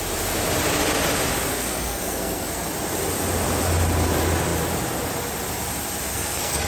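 Gravity-feed paint spray gun hissing steadily as compressed air sprays paint, with a low hum swelling briefly about three and a half seconds in.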